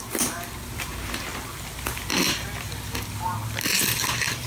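A puppy crunching dry kibble from an enamel bowl: a few separate crunches, then a quick run of them near the end.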